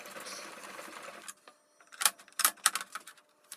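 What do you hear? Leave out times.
Knocks and clatter of wood and aluminium extrusion being set down, slid and clamped on a wooden table saw sled.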